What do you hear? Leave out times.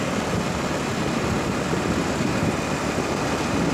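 Strong wind buffeting the microphone of a moving motorcycle, a loud steady rumble with a constant flutter, the motorcycle engine running underneath.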